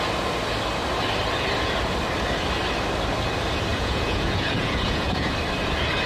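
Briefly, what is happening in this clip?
Four jet engines of a Boeing 747 freighter running at low power as it taxis and turns onto the runway: a steady jet rumble and hiss.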